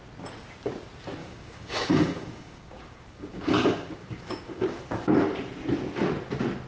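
Plastic motor-oil bottles being handled to add a quart of oil: irregular knocks and clunks with small clicks, a few louder ones spread through.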